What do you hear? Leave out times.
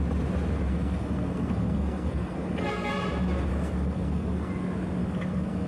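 Steady low rumble of road traffic with an engine hum.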